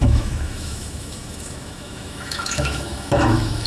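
Water hissing and trickling through a radiator valve as it is opened, letting heating-system pressure back into the drained radiator. A couple of sharp clicks near the end.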